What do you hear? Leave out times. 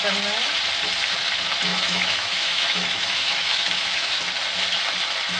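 Freshly added cut potatoes frying in hot oil in a wok, a steady loud sizzle. A metal wire skimmer clinks and scrapes against the wok a few times as the fries are stirred.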